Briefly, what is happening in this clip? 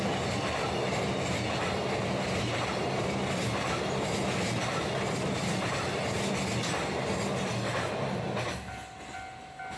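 Container flatcars of a JR Freight train rolling past close by, with loud rumble and clickety-clack of wheels over rail joints.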